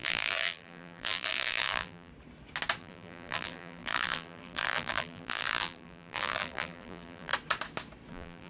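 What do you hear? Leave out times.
Hard plastic clicking and clacking, irregular and in quick clusters, from the joints and parts of a Playmates Legendary Black Lion toy being moved by hand.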